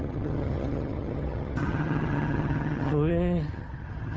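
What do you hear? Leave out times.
Motorcycle engine running at road speed, with a steady hum over heavy low rumble.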